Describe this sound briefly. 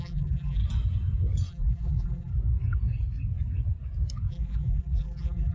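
A macaque chewing and handling a piece of mango, heard as many short clicks, smacks and rustles over a steady low rumble.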